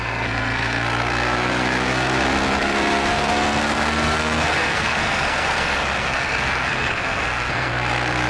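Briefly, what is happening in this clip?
BMW R 1200 GS boxer-twin engine under load as the motorcycle is ridden. The revs climb in several long pulls and drop back between them.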